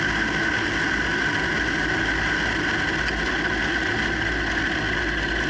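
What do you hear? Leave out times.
Open-cockpit biplane's piston engine and propeller running steadily in flight, with a constant rush of air over the airframe, as the plane descends on its landing approach down to the runway.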